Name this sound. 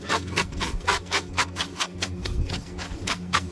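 rake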